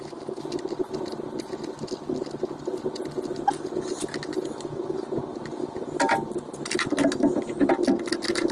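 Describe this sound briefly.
Ratchet wrench and socket on the 12 mm thermostat housing bolts of an engine: scattered metal clinks and knocks of the tool.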